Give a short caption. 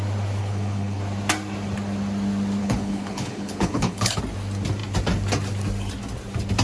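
Gondola terminal machinery running with a steady low hum, with a few sharp clicks along the way.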